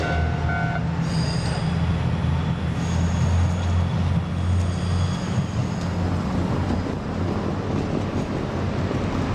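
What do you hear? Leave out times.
A Japanese level-crossing bell rings steadily while a KiHa 200 diesel railcar comes through.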